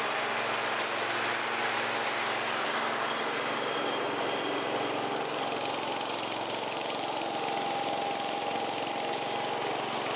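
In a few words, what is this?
garden tractor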